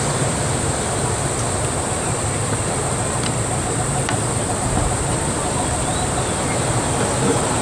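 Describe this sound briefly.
Steady high-pitched insect drone.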